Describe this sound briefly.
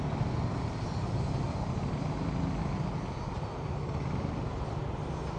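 Congested street traffic: motorbike and car engines running and idling close by, a steady low hum under general street noise.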